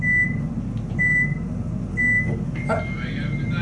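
Elevator emergency phone beeping, a short high beep about once a second, while a call from the security desk is open on the line. Near the end the beeps give way to a longer steady tone and a faint voice, over a low steady hum in the car.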